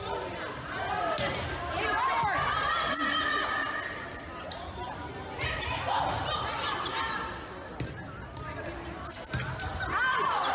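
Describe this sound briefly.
Volleyball rally in a reverberant gym: the ball is struck and hit back over the net several times, with short shoe squeaks on the hardwood court and players and spectators calling and shouting.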